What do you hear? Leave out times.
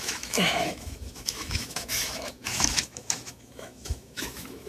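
Cardboard packaging and a plastic-shrink-wrapped tray of firework shell canisters being handled: irregular rustling and crinkling of the wrap, with light knocks and clicks.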